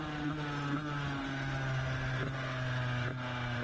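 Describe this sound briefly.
Tuned two-stroke racing scooter engine with an expansion exhaust, its note falling steadily in pitch as the scooter slows down off the throttle, with wind rushing past.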